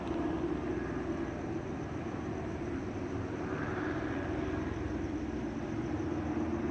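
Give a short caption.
Aircraft engine drone overhead: a steady, unbroken hum.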